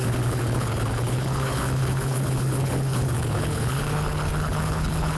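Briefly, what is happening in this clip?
Yuneec Q500 quadcopter's propellers humming steadily over a loud rushing noise.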